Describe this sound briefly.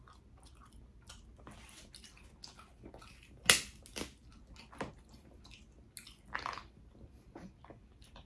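Snow crab being cracked open and eaten: scattered sharp crackles of shell breaking.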